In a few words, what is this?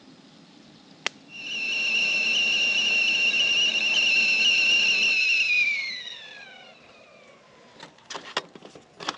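kettle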